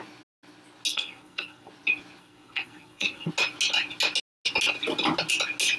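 Sharp clicks and light clatter of cookware being handled on a gas stove, a few at first and then a quick run of them in the last three seconds, over a faint steady hum.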